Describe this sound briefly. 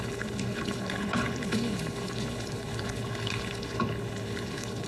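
Metal tongs and a utensil working through a cooked pork shoulder roast in a slow cooker's crock, the meat pulling apart, with a few sharp clicks as the tongs knock the crock.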